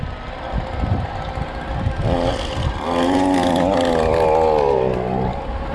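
A horn sounds for about three seconds, its pitch wavering, loudest in the middle. Under it is uneven low rumble and buffeting from wind on the microphone while riding.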